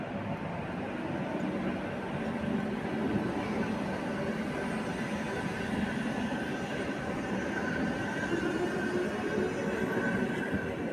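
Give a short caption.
A Tatra KT8D5 articulated tram passing close by. Its motors and wheels run on the rails as it rounds a curve.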